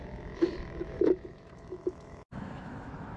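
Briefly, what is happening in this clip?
Rustling and a few sharp knocks as fishing gear is handled at the water's edge.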